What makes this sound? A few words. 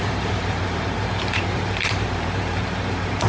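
plastic jar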